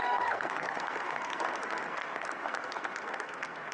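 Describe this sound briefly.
A large audience applauding.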